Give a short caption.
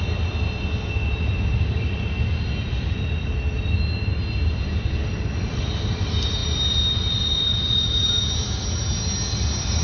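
Cars of an intermodal freight train rolling past with a steady low noise, and high wheel squeal coming and going.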